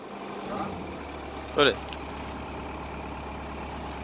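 Diesel engine of a tracked hydraulic excavator comes up about a second in and then idles steadily.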